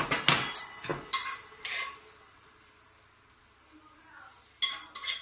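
A frying pan and kitchen utensils clinking, knocking and scraping: a cluster of sharp clinks in the first two seconds, a quieter stretch, then a few more knocks about five seconds in.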